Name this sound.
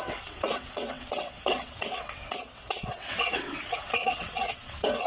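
spatula stirring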